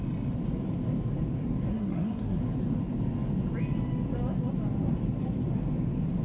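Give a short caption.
Interior of a Metro-North Comet V commuter coach rolling along: a steady, dense low rumble of the moving car with scattered clicks and knocks from the running gear.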